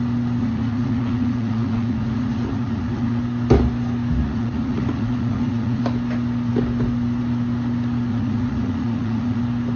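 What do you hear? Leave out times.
A steady low electrical hum from a running kitchen appliance.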